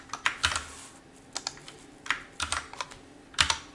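Typing on a computer keyboard: uneven clusters of keystrokes with short pauses between them, over a faint steady low hum.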